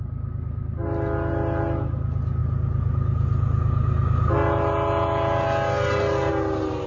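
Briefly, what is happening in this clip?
Diesel freight locomotive passing close by, sounding its multi-note air horn.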